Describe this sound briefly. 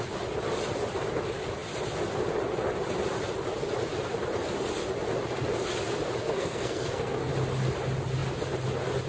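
Wind buffeting the microphone over rushing water, with a boat engine running underneath.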